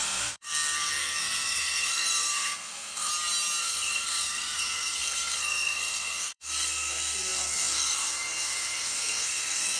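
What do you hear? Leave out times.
A power tool running under load with a steady whine, grinding or cutting, heard in several short stretches that cut off abruptly and start again.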